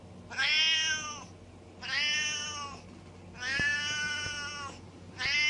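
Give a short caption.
Siamese cat meowing over and over.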